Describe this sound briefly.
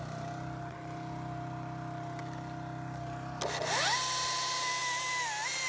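An engine idles with a steady low hum.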